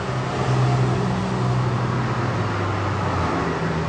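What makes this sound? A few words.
motor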